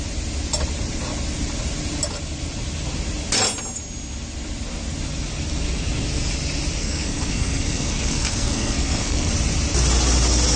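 Handling noise from a large air filter element and its housing: one sharp knock with a short ring about three seconds in, then a sudden stretch of loud rubbing and scraping about two-thirds through, over a steady low machine hum.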